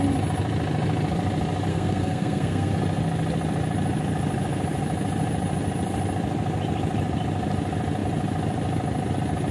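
An engine running steadily at an even speed, a constant mechanical drone with a steady hum and whine.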